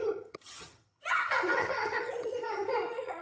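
A short hiss of a Silly String aerosol can spraying about half a second in, followed by a young child laughing.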